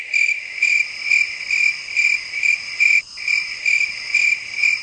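A high, steady chirring trill that swells and fades about twice a second. It cuts in suddenly out of silence, like a nocturnal animal chorus.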